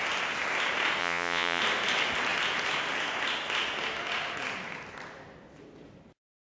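Audience applauding, fading over the last second or so and cutting off abruptly about six seconds in.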